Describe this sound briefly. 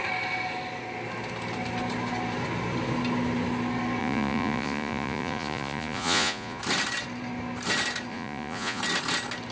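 Industrial electric motor driving a hull conveyor, running with a steady machine hum.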